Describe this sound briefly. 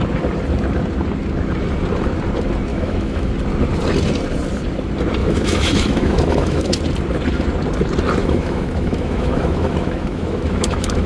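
Jeep Wrangler JK crawling down a rocky dirt trail: a steady low engine and drivetrain rumble with wind on the microphone.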